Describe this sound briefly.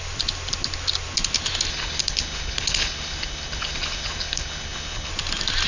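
Typing on a computer keyboard: quick runs of keystrokes in short bursts, with pauses between them.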